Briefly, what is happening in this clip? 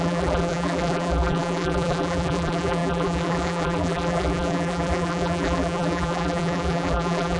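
Shallow rocky stream rushing over stones and small cascades.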